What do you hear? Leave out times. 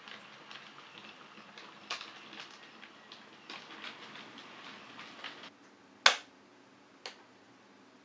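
OO gauge model Class 375 Electrostar running on the layout, its wheels giving a rapid, irregular clicking over the track and pointwork.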